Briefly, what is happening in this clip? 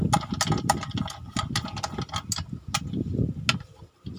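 Ratchet wrench clicking in irregular runs as bolts on a diesel engine are turned, with sharp metallic clicks and taps of the tool.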